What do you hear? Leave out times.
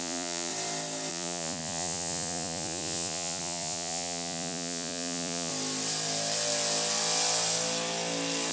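Gasoline engine of a street-class 4x4 pickup running hard at high revs under load, pulling a weight-transfer sled. Its pitch sags and climbs again several times.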